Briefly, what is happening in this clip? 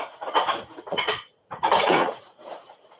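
Metal frame tubes of a Snuzpod4 bassinet clattering and knocking against each other and the box as they are unpacked, with plastic wrapping rustling.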